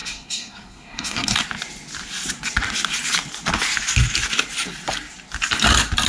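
Photo prints and cardstock mats sliding and rustling against each other on a paper layout, with light taps. Near the end, a short burst of rapid clicking and rasping as a tape glue runner lays adhesive and a photo is pressed onto its mat.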